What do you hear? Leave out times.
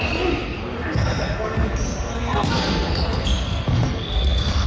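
Indoor volleyball play on a hardwood court.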